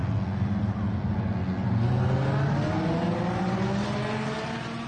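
Race car engines running loud, one of them rising in pitch as it accelerates; the sound fades out near the end.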